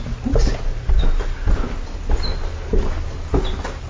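Footsteps climbing carpeted stairs: dull, muffled thuds, a step roughly every half-second.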